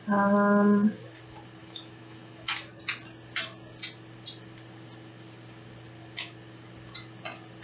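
Deck of oracle cards shuffled by hand: an irregular series of short card slaps and clicks, busiest from about two and a half seconds in.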